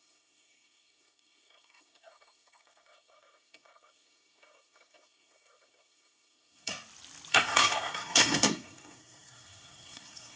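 Chicken pieces frying in a spiced yogurt gravy in an aluminium pot, stirred with a wooden spoon. The sizzle starts suddenly about six and a half seconds in and is loudest for a second or so, with the spoon scraping through it. Before that there are only faint, short high chirps.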